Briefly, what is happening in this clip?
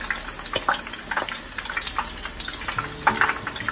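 Ukoy (shrimp and bean-sprout fritters) deep-frying in a wok of hot oil.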